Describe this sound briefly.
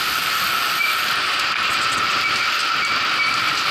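Steady hiss of tyres on the road and wind while riding a bicycle, with a few faint short high chirps.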